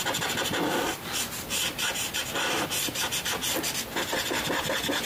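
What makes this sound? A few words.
marker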